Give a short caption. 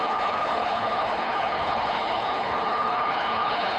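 Twin-engine jet airliner landing: steady jet noise with a high fan whine as it flares and touches down.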